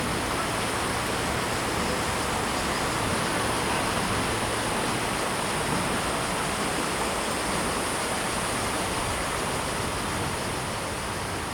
鹿野溪, Beinan Township - On the Riverbank
Birdsong, Traffic Sound, Stream, On the Riverbank
Zoom H2n MS +XY
Taitung County, Taiwan, 7 September, 08:18